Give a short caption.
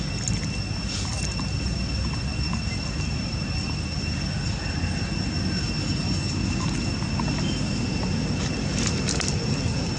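Outdoor background: a steady low rumble with a constant high-pitched whine and a few faint clicks.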